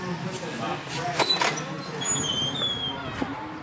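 Indistinct voices over steady background noise, with a few sharp clicks.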